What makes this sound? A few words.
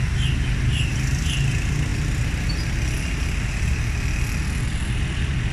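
diesel locomotive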